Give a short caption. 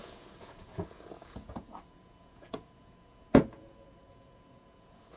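Trading-card packs and cards being handled on a table.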